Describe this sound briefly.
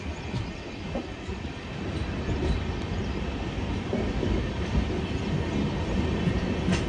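Passenger express train running along the track, heard from on board: a steady rumble with the clickety-clack of the wheels over rail joints.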